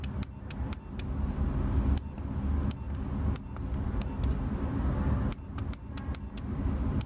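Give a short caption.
Short, sharp clicks in irregular clusters as the Nokia 3300b's navigation key is pressed repeatedly to scroll through menus, over a steady low background rumble.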